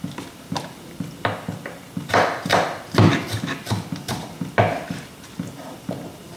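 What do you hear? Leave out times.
Kitchen knife slicing shallots and garlic on a wooden cutting board.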